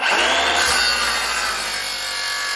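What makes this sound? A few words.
circular saw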